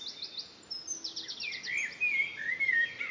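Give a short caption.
Songbirds chirping: short, curving whistled notes repeated throughout.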